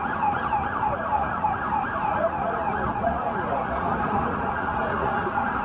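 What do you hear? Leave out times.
Several emergency vehicle sirens sounding at once, overlapping.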